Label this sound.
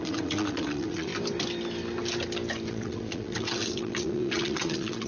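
boat motor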